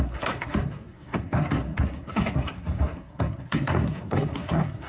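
A horse's hooves knocking and clattering on the floor and rear ramp of a horse trailer as it backs out: a quick, irregular run of heavy thuds.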